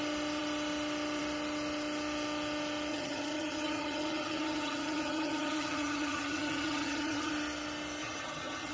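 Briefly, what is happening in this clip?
Hydraulic power unit of a twin-chamber clothing baler running with a steady mechanical hum.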